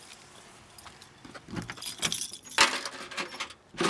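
A bunch of car keys with a key fob jangling and clinking in hand, in irregular rattles that are loudest about two to three seconds in. A thunk comes right at the end as the car's trunk opens.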